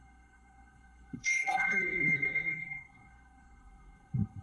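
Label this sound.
chime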